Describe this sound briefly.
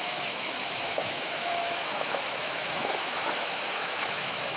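Steady high-pitched drone of a cicada chorus, even in loudness throughout, with a few faint short chirps and faint distant voices.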